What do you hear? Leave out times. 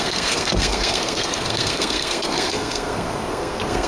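Old DAM fishing reel being cranked, a fine, rapid ticking of its gears.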